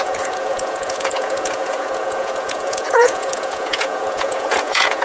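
A utility knife stripping the plastic sheath off a white cable, heard as faint scattered ticks and small scrapes. There is a short squeak about three seconds in, and a sharp click about five seconds in as the knife is set down on the wooden floorboards.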